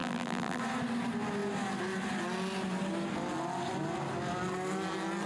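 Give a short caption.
A pack of four-cylinder dirt track race cars running hard together, their engine notes overlapping and rising and falling in pitch as they accelerate down the straights and lift for the turns.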